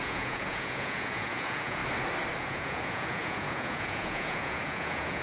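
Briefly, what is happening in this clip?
A loud, steady rushing noise with no rhythm, knocks or voices in it.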